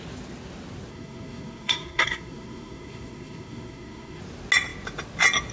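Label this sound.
grinder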